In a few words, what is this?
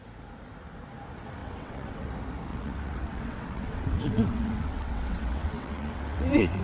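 road traffic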